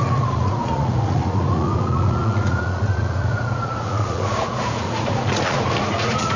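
A siren wailing, its pitch rising and falling slowly, each rise and fall taking about four seconds, over a steady low hum. A single sharp click comes a little before the end.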